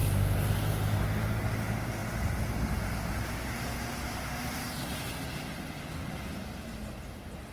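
Intercity coach's diesel engine running as the bus drives off, its sound fading steadily away.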